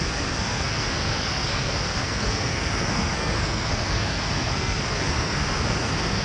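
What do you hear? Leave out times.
Steady rush of wind over a camera mounted under the wing of a Van's RV-10 in flight, an even noise with a strong high hiss and no clear engine note standing out.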